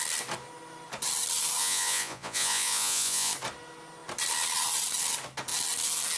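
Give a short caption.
Panasonic KX-P1180 9-pin dot matrix printer running its built-in demo: the print head buzzes across the paper line after line, with short pauses between passes.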